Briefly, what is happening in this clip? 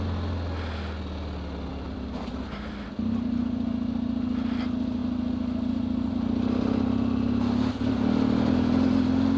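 Yamaha trail motorcycle's engine running at low speed through mud, the throttle opening and closing.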